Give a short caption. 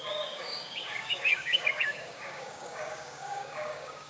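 Red-whiskered bulbul singing.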